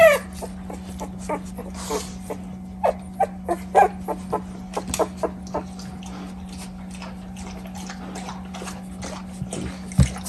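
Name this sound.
puppy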